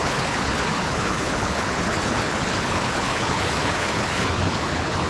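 Rushing whitewater of a mountain stream running high after heavy rain, close by and steady.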